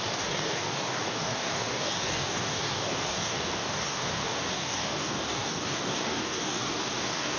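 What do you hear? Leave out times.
Waterfall cascade: white water rushing over rocks in a loud, steady, unbroken rush.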